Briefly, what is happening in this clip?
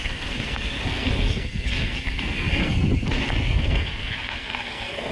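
Mountain bike ridden down a rocky, gravelly singletrack: tyres crunching over loose stones and the bike rattling, with wind buffeting the action camera's microphone.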